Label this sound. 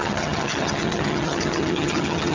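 crayfish trap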